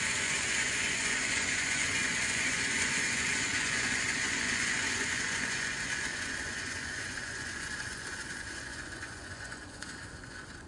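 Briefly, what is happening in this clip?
Broekhoff Profi Torch Red, a category 1 red Bengal flare torch, burning with a steady hiss whose pitch slowly sinks.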